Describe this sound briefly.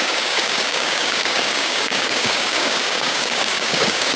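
Steady rain falling, an even hiss with scattered sharper drop sounds.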